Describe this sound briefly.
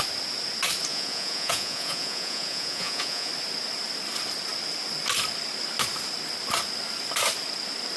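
A steady, high insect drone runs throughout.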